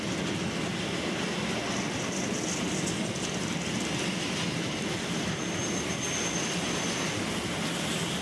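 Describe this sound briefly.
Empty container flat wagons of a freight train rolling past with a steady low rumble.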